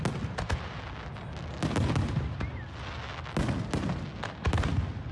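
Aerial firework shells bursting in a display: sharp bangs that come in quick clusters of two to four, a fresh cluster about every second, with a noisy haze of bursting stars between them.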